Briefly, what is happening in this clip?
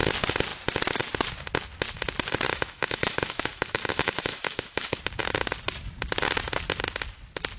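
Crackling ground fountain firework throwing out sparks with a dense, unbroken crackle of rapid small pops.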